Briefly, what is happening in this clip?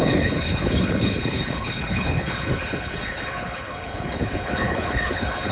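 EMD E5A diesel-electric passenger locomotive with its two 567 diesel engines, moving with its train on the track in a low rumble.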